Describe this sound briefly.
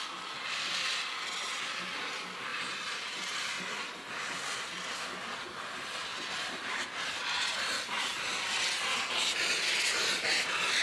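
Peckett 0-4-0 saddle tank steam locomotive starting away: a loud hiss of steam from its open cylinder drain cocks.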